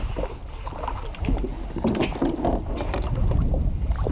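Wind rumbling on the microphone, with irregular knocks and rustles from the angler moving and handling gear in a plastic kayak while landing a fish.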